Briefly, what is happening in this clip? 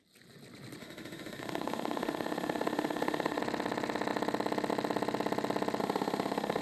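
Two clicks of a switch.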